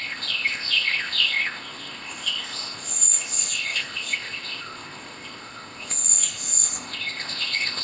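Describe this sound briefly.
Cedar waxwings calling: short, thin, very high-pitched whistled notes, given in little groups of two to four again and again, with lower chattering bird chirps between them.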